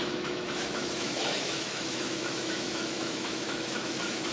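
Standby generator running steadily under load, a constant engine drone with a steady hum, powering the dairy farm through a power outage.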